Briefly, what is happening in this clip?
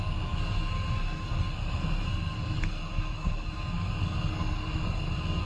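Kawasaki Ultra 150 jet ski's three-cylinder two-stroke engine running steadily under way.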